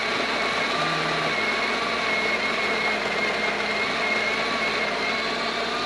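Built-in conical burr grinder of a Breville Barista Express running steadily into the portafilter, with a faint wavering whine. It is grinding continuously in manual mode, switched on by one press of the newly replaced grinder microswitch.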